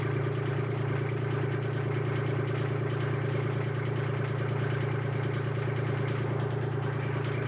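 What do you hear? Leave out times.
Kubota L2501 compact tractor's three-cylinder diesel engine idling steadily.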